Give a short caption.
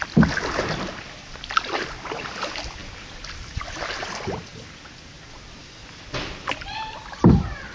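Small boat being paddled through floodwater: repeated irregular paddle splashes over a steady wash of water noise, with a few sharp knocks.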